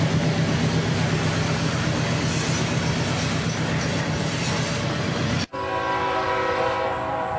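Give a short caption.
A train running by.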